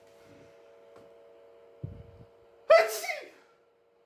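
A man's single sudden, loud, sneeze-like burst about three seconds in, preceded by a dull low knock, over a faint steady hum.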